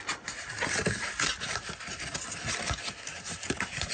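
A cardstock paper box being handled: light rustling with a few sharp taps and clicks, the loudest about one and a half seconds in.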